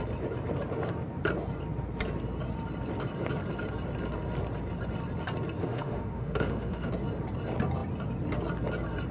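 Wire whisk stirring a thickening, boiling pineapple and cornstarch sauce in a metal skillet, a steady scraping against the pan with a few sharper clinks of the whisk on the rim or sides.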